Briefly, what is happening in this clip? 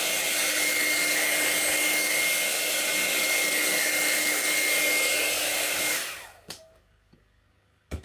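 Handheld hair dryer running steadily on a constant hum, blowing warm air to dry a fresh coat of decoupage sealant on a glass plate.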